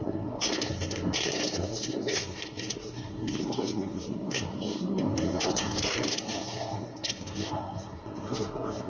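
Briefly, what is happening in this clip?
Irregular clicks and taps from hooping with an LED hula hoop on a wooden deck: the plastic hoop knocking against hands and body as it is spun and caught, and feet shifting on the boards.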